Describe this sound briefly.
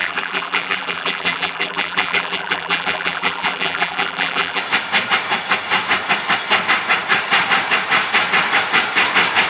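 K-36 class 2-8-2 narrow-gauge steam locomotive No. 486 pulling out with its train, its exhaust chuffing in an even rhythm with steam hiss, growing louder as it approaches.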